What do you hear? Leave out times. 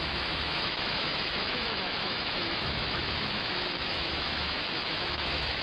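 Shortwave receiver audio on a 17.830 MHz broadcast swamped by a loud, steady rushing hiss with an irregular low throb underneath, setting in suddenly. It is interference from powerline networking adapters passing data, and it drowns out the broadcast.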